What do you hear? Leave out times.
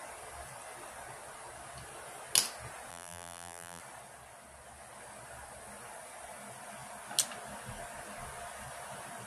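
Steady faint room hiss with a few sharp clicks, three of them clearly loudest, as small nail-stamping tools (metal stamping plate, stamper, polish bottle) are handled and set down on a table.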